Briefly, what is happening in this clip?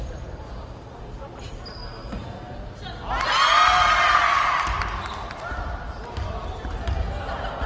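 A basketball bouncing on a gym floor during a women's basketball game, with low thuds throughout.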